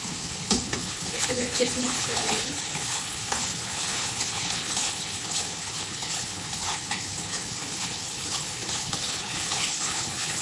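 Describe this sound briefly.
Chopped onion, capsicum, cabbage and tomato frying in oil in a kadhai, sizzling steadily while a spatula stirs them, with scattered clicks of the spatula against the pan.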